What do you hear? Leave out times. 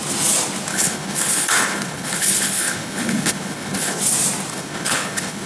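Card pages of a bound postcard book being turned by hand: soft, faint paper swishes and light taps.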